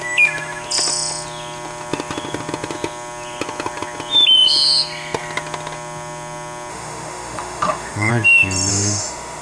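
Runs of quick taps on an aluminium soda can, an ASMR trigger, over a steady low hum, with a few brief high chirps and a short hummed voice sound near the end.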